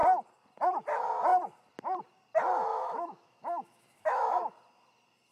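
Five-month-old coonhound pup barking treed at a raccoon: a run of about six barks, some drawn out and some short chops, each rising and falling in pitch, then a pause near the end.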